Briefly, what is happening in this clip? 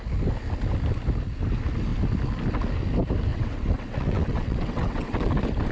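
Mountain bike descending a dirt trail: wind rushing on the microphone over the rolling of the tyres on dirt, with frequent small clicks and rattles from the bike.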